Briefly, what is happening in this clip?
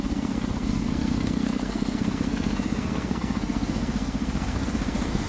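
Ka-52 attack helicopter's coaxial rotors and twin turbine engines running as it flies by low, a steady drone with fast rotor chop.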